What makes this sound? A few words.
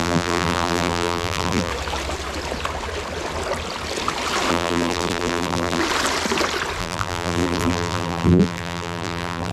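waves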